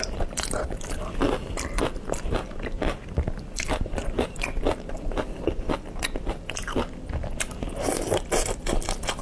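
Close-miked eating sounds: a person biting and chewing shell-on shrimp, with many crisp crunches and clicks throughout and a denser run of crunching near the end.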